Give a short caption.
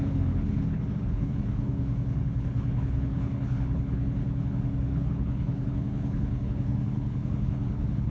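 Inside a British Rail Class 150 Sprinter diesel multiple unit under way: the underfloor Cummins diesel engine drones under load over the rumble of the wheels on the track.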